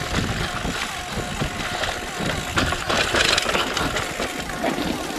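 Mountain bike on a fast downhill descent: a continuous uneven rumble from tyres and frame over rough ground, with many small rattles and knocks.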